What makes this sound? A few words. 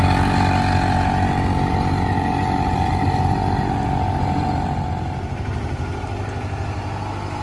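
quad bike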